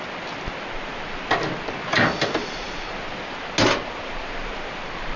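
A few sharp knocks and clatters of camp cooking gear being handled, as the lid of a portable camp stove is shut down over the burners. The two loudest knocks come about two and three and a half seconds in.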